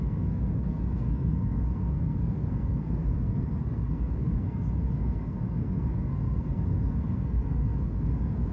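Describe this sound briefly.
Steady, loud low noise of an airliner's engines and airflow as heard inside the cabin on descent, with a thin steady whine above it.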